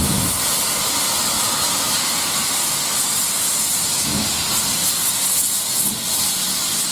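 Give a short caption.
Steam locomotive No. 60 hissing steadily as it lets off steam.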